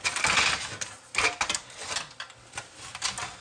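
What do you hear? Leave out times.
Irregular plastic and sheet-metal clicks, clacks and knocks as the Sony TC-WE435 cassette deck's front panel is handled and fitted back onto its chassis, with a few louder knocks scattered through.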